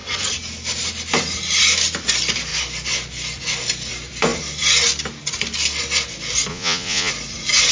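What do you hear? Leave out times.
Slotted metal turning peel scraping and sliding over the stone of an Ooni Karu 12G pizza oven as a pizza is turned: a series of rasping scrapes with a few sharp metal clicks.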